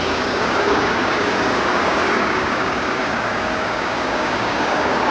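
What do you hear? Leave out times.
Road traffic passing.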